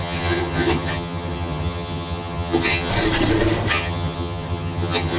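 A kitchen knife cutting through set agar-agar milk pudding in an aluminium pan, the blade clicking and scraping against the metal pan several times, with the sharpest click about two and a half seconds in. A low steady hum runs underneath.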